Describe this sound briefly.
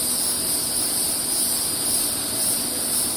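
Steady, shrill insect chorus.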